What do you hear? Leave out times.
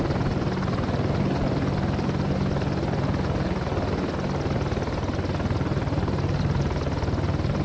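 AH-64 Apache attack helicopter, with twin turboshaft engines, running on the ground with rotors turning: a loud, steady turbine and rotor noise over a low hum. The sound shifts in balance a few times.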